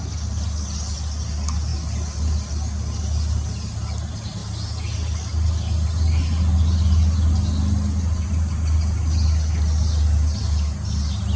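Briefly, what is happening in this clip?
A steady low rumble under a high insect-like hiss, with a few short bird chirps.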